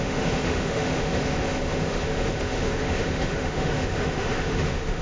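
Old Scania truck's diesel engine running steadily at road speed, heard from inside the cab: a loud, even drone with a constant hum and road noise.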